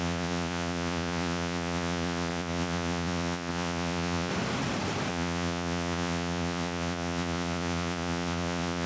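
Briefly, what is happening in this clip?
Whitewater creek rushing over boulders in small cascades: a loud, steady rush of water.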